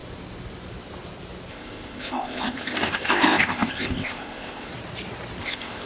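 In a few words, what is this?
dog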